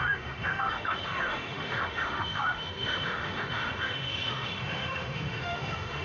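Voices of a street protest march, most prominent in the first half, over a steady low rumble of street traffic.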